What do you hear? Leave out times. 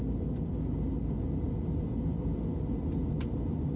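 Airbus A320neo cabin noise in flight: a steady low rumble of engines and airflow heard from a seat over the wing.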